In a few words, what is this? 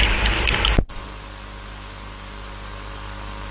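electrical hum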